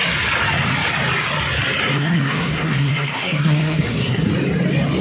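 Steady outdoor background noise with a low rumble that swells and eases a little.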